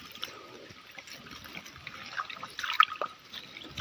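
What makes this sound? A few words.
water splashing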